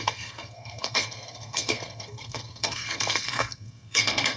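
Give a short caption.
Metal spoon scraping and clicking against a stainless steel pot while stirring thick, cooking grits, in short irregular strokes.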